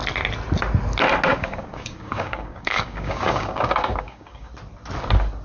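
Irregular knocks, clicks and rustling of small hard objects being handled and set down, a few every second.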